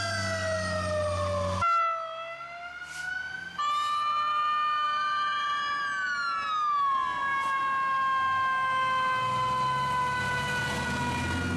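Fire truck sirens wailing, the pitch sliding slowly down and up. The sound jumps abruptly to a different siren about one and a half seconds in and again about three and a half seconds in. A heavy truck engine rumbles underneath, growing louder near the end.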